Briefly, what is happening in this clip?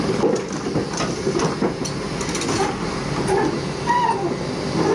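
Kobelco hydraulic excavator's diesel engine running under load as it climbs its steel crawler tracks onto a self-loader truck's tilted steel bed, with repeated metallic knocks and clanks from the tracks on the deck.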